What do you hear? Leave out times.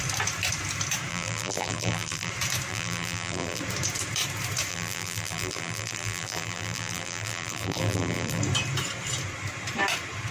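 Cooking oil heating in a wok over a gas flame, giving off faint, irregular pops and ticks, a couple of them louder, over a low steady hum.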